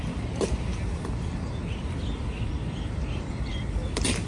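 Steady background hubbub with a sharp click about half a second in and a quick run of clicks near the end.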